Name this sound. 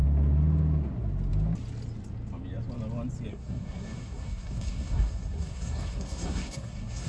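pickup engine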